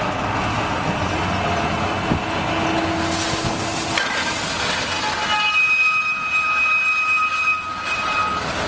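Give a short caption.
Truck-mounted core drilling rig running steadily while the drill rod turns in the borehole.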